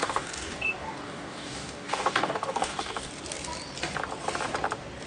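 Crumbled fuska (crisp fried puri shells) crackling and rustling at the outlet plate of a hand-cranked meat grinder, in several short bursts of rapid crackling.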